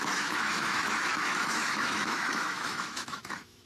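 Applause from a seated assembly, many hands clapping at once, dying away near the end.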